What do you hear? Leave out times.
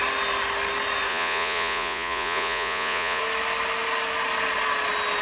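A few bird chirps over quiet.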